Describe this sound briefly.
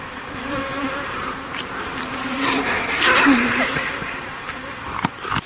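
Mosquitoes whining close around the microphone.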